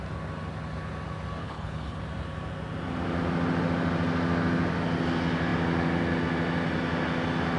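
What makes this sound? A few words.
engine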